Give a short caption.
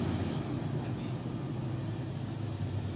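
Diesel trucks passing on a road: engine drone with tyre and wind rush, swelling as each nears.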